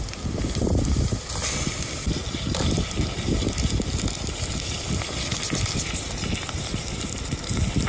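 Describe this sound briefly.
Lamb shanks sizzling as they are lowered into chopped red onions frying in oil in a copper pot.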